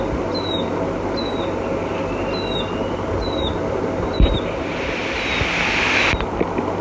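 Red-wattled lapwing chick peeping: short, high peeps, each sliding down in pitch, about one every three-quarters of a second. A soft knock about four seconds in, and a hiss that builds up and stops with a click about two seconds later.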